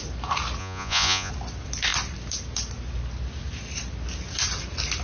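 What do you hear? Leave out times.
Glossy pink slime with heart sprinkles being squeezed and stretched by hand, giving a string of irregular sharp wet clicks and pops.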